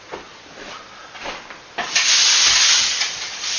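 Thin plastic sheeting rustling as it is handled and shaken out. It starts as faint scattered rustles, then turns into loud, dense crinkling about halfway through.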